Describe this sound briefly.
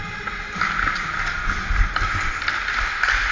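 Ice hockey skates scraping and gliding on rink ice, with a few sharp clicks of sticks on ice or puck, heard from a camera worn by a skating player. A low rumble runs under it.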